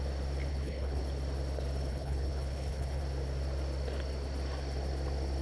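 Crickets chirring steadily in the background, a high, even sound over a low steady hum.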